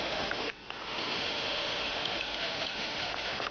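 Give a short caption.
Toy fire engine's small electric motor and plastic gears whirring as its ladder is worked, with scattered clicks.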